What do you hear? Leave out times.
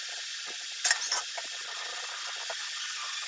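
Scattered sharp clinks and taps of plates, bowls, a knife and spoons being handled on a table, over a steady hiss.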